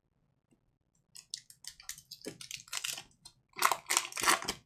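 Glossy trading cards being pulled apart where they have stuck together and handled, a run of short dry crackles that starts about a second in and is loudest near the end.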